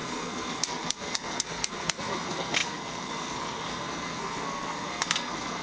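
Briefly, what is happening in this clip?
Hammer tapping on steel at the disc brake caliper of a Mercedes-Benz Axor 1840 truck during a brake pad change.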